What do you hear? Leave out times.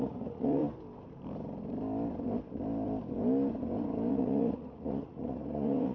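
Off-road dirt bike engine revving up and down as the throttle opens and closes.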